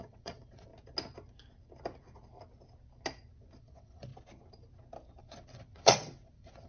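Small clicks and taps of a golf cart motor's brush holder, brushes and brush springs being handled and taken apart by hand, with one sharper click about five and a half seconds in.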